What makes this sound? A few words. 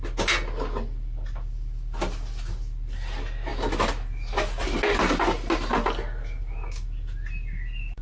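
plastic housing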